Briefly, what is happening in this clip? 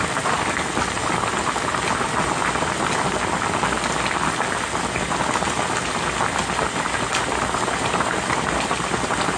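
Soy-sauce braising liquid with pork shoulder and green onions boiling hard in an uncovered pot on high heat: a steady bubbling with many small pops.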